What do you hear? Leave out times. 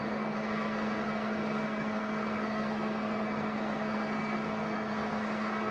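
Fire engine's diesel running steadily to drive its fire pump while pumping water from a canal: a constant, unchanging drone.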